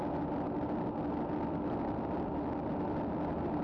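Steady road and engine noise inside a car cruising at highway speed. It is loud and even throughout, with a constant low hum running under it.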